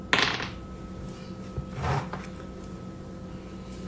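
Two short breath noises close to a phone's microphone, the first loud and sharp about a third of a second in, the second fainter about two seconds in, over a faint steady electrical hum.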